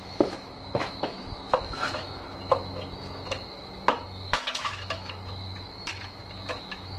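Hammer striking a screwdriver driven against the steel stator housing of an opened hermetic compressor, knocking its retaining tabs off: a string of sharp metallic taps, irregularly spaced, roughly one every half second.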